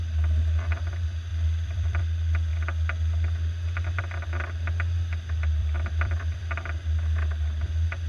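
Suzuki SJ413's 1.3-litre four-cylinder engine running steadily as the off-roader crawls over a rocky, rutted trail, a constant low drone. Scattered clicks and rattles come from the vehicle jolting over the rough ground.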